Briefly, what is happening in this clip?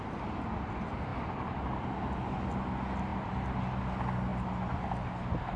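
Steady rumble of distant motor traffic.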